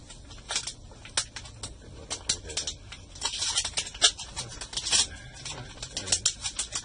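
Anti-static plastic bag crinkling in quick, irregular crackles as it is handled and folded around an old hard drive.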